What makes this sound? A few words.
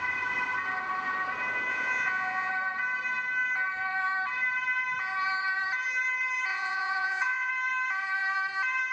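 ambulance siren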